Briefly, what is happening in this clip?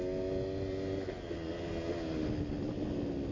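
2006 KTM 200 XC-W's two-stroke single-cylinder engine running hard on a dirt trail, revving up and down with the throttle.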